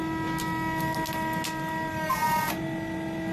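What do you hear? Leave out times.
Hydraulic press's pump motor humming steadily.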